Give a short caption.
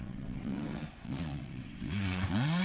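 Enduro motorcycle engine revving hard and easing off again and again as it is ridden.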